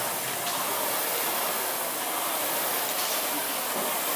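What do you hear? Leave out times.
Two air-resistance rowing machines being rowed hard at once, their fan flywheels giving a steady rushing whoosh.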